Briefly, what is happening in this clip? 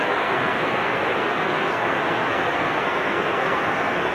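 Whitewater rapids rushing steadily over boulders and ledge drops, a continuous loud roar of churning water.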